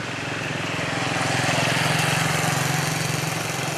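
Small motorcycle engine running with a fast, even putter, growing louder toward the middle and easing off near the end, over street traffic noise.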